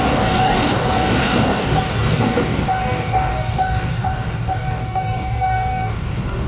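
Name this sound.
train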